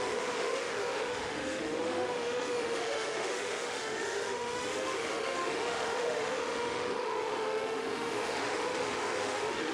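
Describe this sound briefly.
A field of winged mini sprint cars racing on a dirt oval, their engines running together in a steady drone. Several overlapping engine pitches rise and fall as the cars lap the track.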